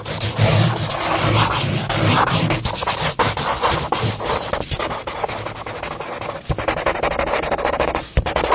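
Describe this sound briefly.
Felt-tip marker writing quickly: a steady run of scratchy strokes with short pauses between them and an occasional sharp tap.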